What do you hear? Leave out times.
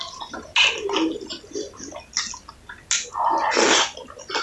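Soft, close-miked eating sounds: wet squishing of fingers mixing rice and dal, and chewing, as a string of small irregular clicks and smacks.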